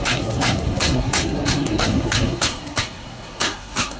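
A wide cleaver-like knife scraping the scales off a large fish, in quick strokes about three a second, each a sharp scrape. A low rumble underneath dies away about two-thirds of the way through.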